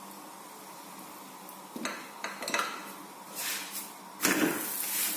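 A cooking utensil clinks and knocks against the pan a few times while a stuffed paratha fries in ghee, then the ghee sizzles louder about four and a half seconds in.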